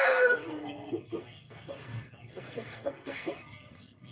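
Chickens: a loud drawn-out call that falls in pitch and ends about a second in, followed by soft, scattered clucking.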